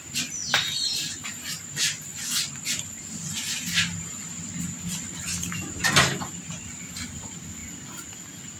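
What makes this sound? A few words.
bird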